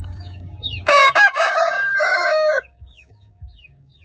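Thai game rooster crowing once, a loud crow lasting about a second and a half that starts about a second in. Faint, short, high falling chirps sound before and after it.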